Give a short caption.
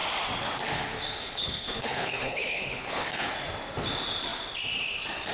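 Squash rally.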